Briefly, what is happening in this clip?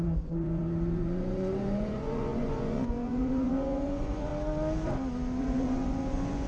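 Toyota GR Supra (A90) time-attack car's engine heard from inside the cockpit on a flying lap. It pulls hard with its pitch climbing, jumps abruptly at gear changes, and dips briefly a couple of times as the driver lifts and brakes for corners.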